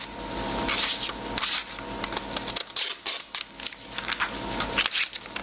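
Tac Force TF-710 folding knife's partially serrated blade pushed and dragged through the edge of a sheet of printer paper, making a run of crisp rustling and crinkling strokes as it catches on the paper instead of slicing it cleanly: the blade is not paper-cutting sharp.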